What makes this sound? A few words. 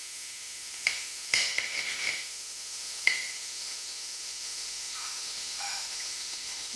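frying food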